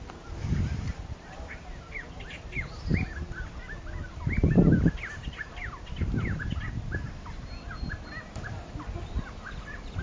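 A flock of birds calling, with many short overlapping chirps packed together from about two seconds in. Low rumbles come and go underneath, the loudest about halfway through.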